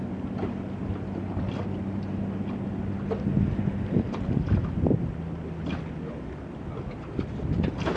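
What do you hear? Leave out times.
A boat engine drones steadily at a low pitch, with wind buffeting the microphone and water slapping.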